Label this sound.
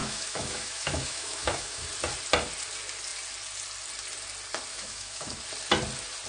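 frying onions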